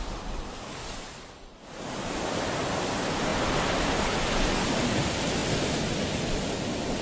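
Small ocean waves breaking and washing up a dark coarse-sand beach: a steady rush of surf that thins briefly about one and a half seconds in, then swells again as the next wave breaks and runs up the shore.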